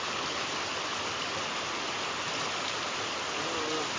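Steady, even rushing noise, with a short wavering pitched sound near the end.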